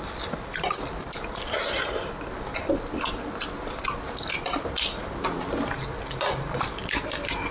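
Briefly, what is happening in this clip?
Close eating sounds from two people eating rice and curry by hand: chewing, with many short clicks and smacks scattered throughout, and fingers working rice on steel plates.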